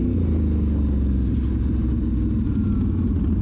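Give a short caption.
ATV engine running under varying throttle, revs rising and falling.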